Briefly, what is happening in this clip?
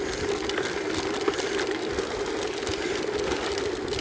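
Bicycle ridden fast along a gravel forest track: a steady hum from the moving bike, with irregular knocks and rattles as it rolls over the rough surface.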